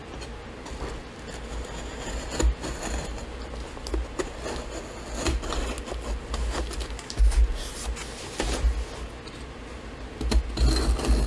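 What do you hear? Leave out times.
A cardboard book mailer being handled and opened on a tabletop: cardboard and paper scraping and rustling.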